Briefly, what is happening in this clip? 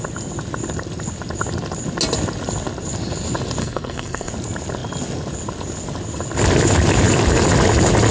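Fish and taro-leaf curry simmering in a wok over a wood fire.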